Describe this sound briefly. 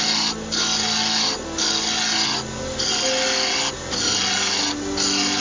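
A hand-held turning tool cutting a spinning wood blank on a King KWL-813VS variable-speed wood lathe, throwing shavings.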